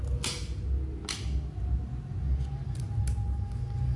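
Sharp snaps of cardboard trading cards being peeled apart from a stack that is stuck together: two loud snaps in the first second and a half, then a few lighter ones.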